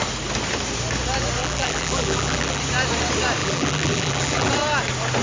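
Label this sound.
shouting players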